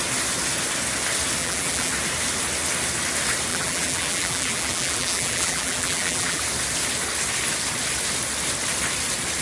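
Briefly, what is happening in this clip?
Steady heavy rain falling on a corrugated panel roof over a chicken aviary, with many small drop impacts and water pouring and dripping off the roof edge onto plastic sheeting below.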